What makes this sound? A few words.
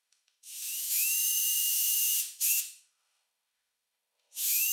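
power drill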